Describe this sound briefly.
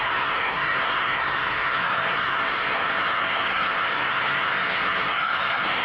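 Toyota GT86 driving at a steady pace: a loud, even rush of road and wind noise from a camera mounted low near the road, with a faint, steady engine note underneath.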